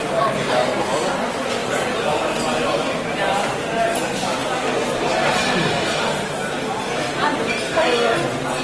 Charles-Eames-Straße, Weil am Rhein, Deutschland - Vitra - Inside
Innenaufnahme in Café
Weil am Rhein, Germany, 5 May 2019, ~12:00